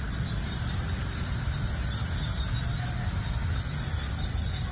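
Wind buffeting the microphone: a steady low rumble with no distinct events.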